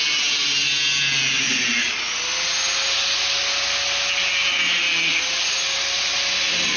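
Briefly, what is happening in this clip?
A power tool working the truck's sheet-metal bodywork, running in long stretches with its pitch sagging and recovering under load.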